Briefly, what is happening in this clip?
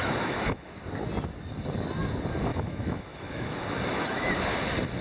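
Ocean surf breaking and washing up a beach, with wind buffeting the microphone.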